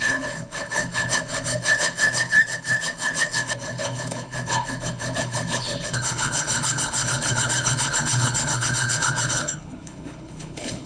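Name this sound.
metal file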